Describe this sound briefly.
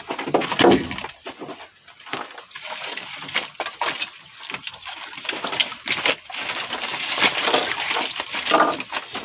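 Split birch firewood being picked from a woodpile by hand: logs knocking and clattering against each other in irregular bursts as they are pulled out and gathered into the arms.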